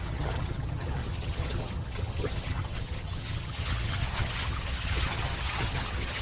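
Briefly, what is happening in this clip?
Water rushing and splashing around a sea kayak's hull and paddle blade as it is paddled through choppy water, with a steady low rumble of wind on the microphone.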